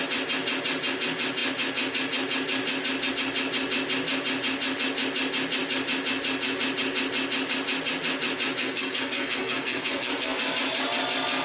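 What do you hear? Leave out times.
Mikron F75 milling machine running, with the table's DC-motor power feed driving it slowly: a steady machine hum with a fast, even pulse.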